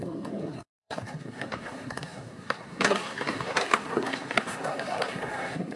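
Pro scooter's wheels rolling over a concrete skatepark, a steady rumbling hiss with a sharp clack about two and a half seconds in as the scooter strikes the concrete. The sound cuts out briefly about half a second in.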